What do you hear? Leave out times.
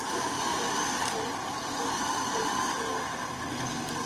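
Off-road vehicle engines running in the swamp during a winch recovery of a stuck UAZ-469, with a steady whine over the engine noise.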